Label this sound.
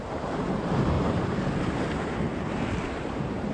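ocean surf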